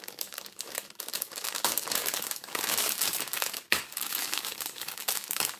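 Thin plastic packaging bag crinkling and crackling as it is opened by hand, a dense, irregular run of crinkles with a brief lull about four seconds in.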